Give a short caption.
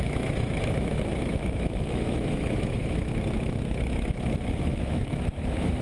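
Racing kart engine running hard, heard onboard from the driver's seat, its note rising and falling as the kart goes through the corners and down the straight.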